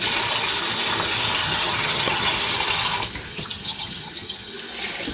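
Kitchen tap running into a stainless-steel sink, the stream splashing over hands and a gutted perch as it is rinsed. The rush of water becomes quieter about three seconds in.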